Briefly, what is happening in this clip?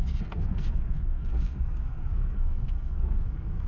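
Car driving slowly over a rough dirt and gravel track, heard from inside the cabin: a steady low rumble of tyres and body, with many small scattered knocks and rattles.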